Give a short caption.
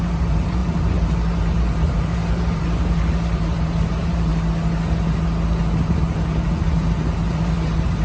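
Passenger launch boat's engine running steadily while the boat cruises, an even drone that holds the same pitch and level throughout.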